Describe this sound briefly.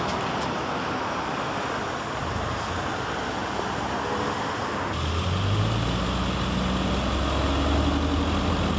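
Street traffic noise: cars passing on a road.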